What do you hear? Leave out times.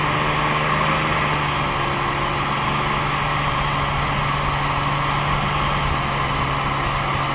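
Airboat engine and air propeller running. The sound starts moderate and grows louder with the engine pitch dipping and rising.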